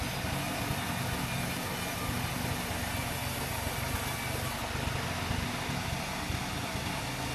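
Lorry engine driving a large band sawmill runs steadily, with the saw's drone going on as a teak board is fed through the vertical blade.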